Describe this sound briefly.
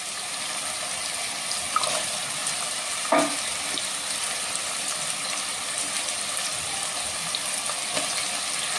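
Sliced onions frying in hot oil in a non-stick wok.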